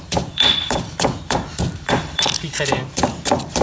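Pestle pounding in a stone mortar: quick, even knocks at about five strikes a second, pounding seasoning ingredients.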